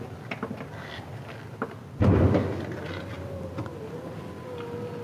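BMW SUV's power tailgate releasing with a sudden thud about two seconds in, then its motor whining steadily as the tailgate lifts.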